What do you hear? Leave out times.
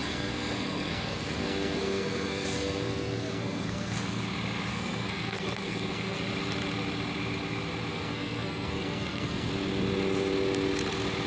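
A small engine running steadily.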